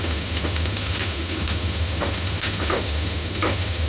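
Chopped onion and garlic sizzling in hot oil in a non-stick frying pan while a spatula stirs them, scraping and clicking against the pan several times. A low steady hum runs underneath.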